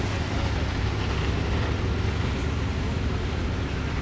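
Steady low rumble with a hiss over it: outdoor background noise.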